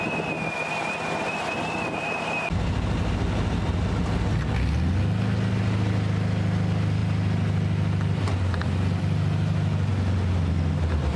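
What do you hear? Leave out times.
Air-cooled 36-horsepower VW flat-four engine driving the buggy, its pitch rising and falling again and again as it accelerates and shifts through the gears.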